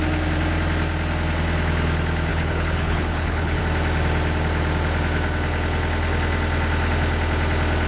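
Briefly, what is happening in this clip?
Terex TX5519 telehandler's diesel engine running steadily while it works its boom.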